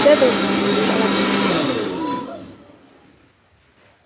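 Electric mixer grinder running steadily as it grinds spices in its steel jar. About two seconds in it is switched off: the motor's pitch slides down and the sound fades away within about a second.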